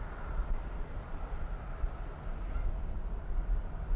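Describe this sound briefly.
Twin-engine jet airliner taking off, its engines at takeoff power.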